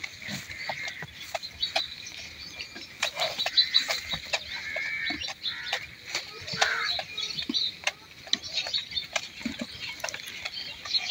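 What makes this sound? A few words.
calf suckling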